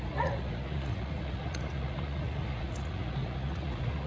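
Heavy lorry's diesel engine idling with a steady low rumble. There is a brief squeak about half a second in, and a couple of faint clicks.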